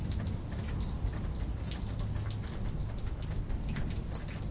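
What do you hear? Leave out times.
Light rain.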